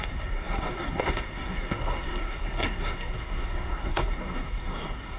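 Handling noise inside a car cabin, with a few light clicks and two sharp clicks about two and a half and four seconds in, as the interior fittings are touched and moved.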